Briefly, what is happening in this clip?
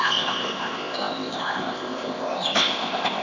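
Volleyballs thumping and bouncing on a sports-hall court, with voices and chatter echoing in the large hall.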